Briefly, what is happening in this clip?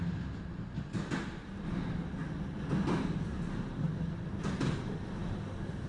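Passenger train running on a mountain railway, heard from its rear door: a steady rumble of wheels on rails, broken by irregular clacks over rail joints.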